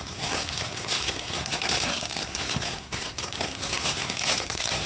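Clear plastic bag crinkling as hands rummage through the small plastic packets of diamond-painting drills inside it: a continuous light crackle of many small clicks.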